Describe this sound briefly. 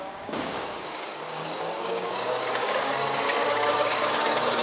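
Vectrix Maxi-Scooter's electric drive motor whining as the scooter moves, its pitch gliding up and down with speed.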